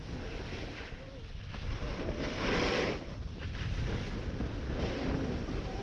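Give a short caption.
Wind rumbling on an action camera's microphone as a snowboard slides downhill, its edge scraping over firm, crusty snow.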